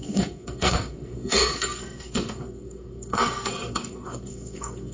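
Kitchen utensils clinking against dishes: about five separate sharp clinks, the loudest a little over a second in, over a faint steady hum.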